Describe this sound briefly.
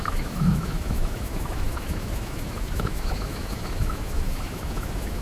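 Wind buffeting the microphone as a steady low rumble, with faint water lapping and trickling against an inflatable kayak.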